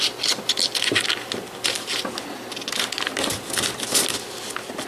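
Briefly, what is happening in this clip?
Camouflage-printed foil paper crinkling in quick, irregular crisp rustles as hands fold and crease it into an origami model.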